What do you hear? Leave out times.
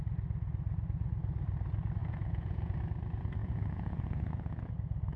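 Cruiser motorcycle engine.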